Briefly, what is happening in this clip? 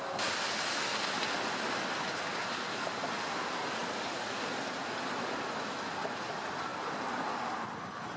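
A 100-foot section of a large building's wall collapsing.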